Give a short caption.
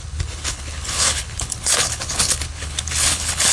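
Dry leaves, grass and twigs rustling and crackling as someone pushes through undergrowth on foot, with scattered sharp snaps, over a low steady hum.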